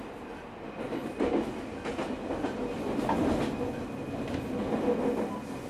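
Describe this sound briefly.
Running sound heard inside an unrenewed JR 209 series (0 subseries) electric motor car, MoHa 209-135: a constant rumble and steady hum from the traction motors and running gear, with the wheels knocking over rail joints at irregular intervals.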